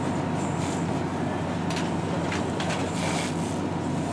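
Fire engine's engine and pump running steadily while a hose stream sprays water onto smouldering rubbish, with a steady hiss of water and steam and a few sharp cracks near the middle.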